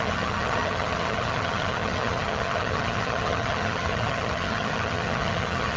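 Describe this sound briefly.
Escorts backhoe loader's diesel engine running at a steady speed while it loads soil into a tipper truck.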